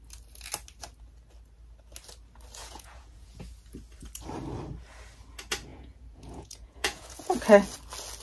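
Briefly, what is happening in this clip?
Paper filler and tissue paper handled in a gift mug: scattered soft rustles and crinkles, with a few sharper clicks as items are set in place.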